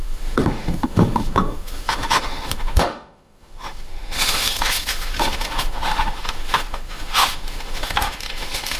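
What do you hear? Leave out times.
Metal wheel-hub parts and bearings clinking and knocking on a wooden workbench.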